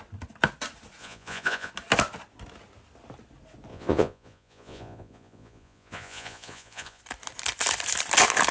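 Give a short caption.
Plastic wrappers of Panini Mosaic football card packs being handled and torn open. A few light taps and rustles come first.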